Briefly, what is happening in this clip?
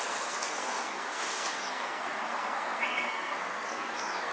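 Outdoor garden ambience.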